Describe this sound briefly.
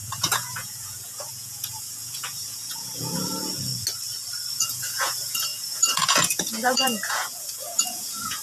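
Metal spoon and fork clinking and scraping on a plate while eating, as scattered sharp clicks.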